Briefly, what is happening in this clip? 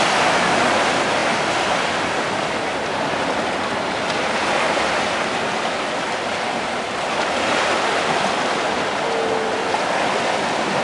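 Surf breaking and washing up a sandy beach: a steady rushing hiss that swells and eases with the waves.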